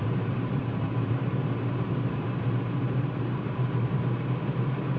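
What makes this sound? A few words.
turboprop engine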